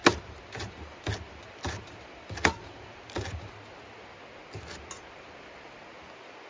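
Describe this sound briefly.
A blade cutting up a chili pepper.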